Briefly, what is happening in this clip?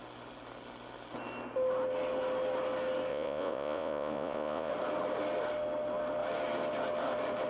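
CB channel 6 (27.025 MHz) AM reception through a shortwave receiver's speaker.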